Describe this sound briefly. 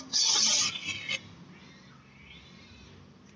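Golok (machete) blade stroked back and forth across a Panda-brand combination whetstone.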